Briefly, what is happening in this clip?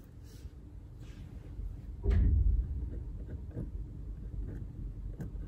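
Light desk-work handling sounds of pencil, ruler and paper: scattered small scrapes, taps and clicks.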